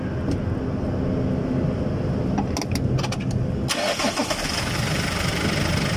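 Toyota Hiace diesel engine started after an oil change: a few clicks, then the engine catches about four seconds in and runs steadily at idle.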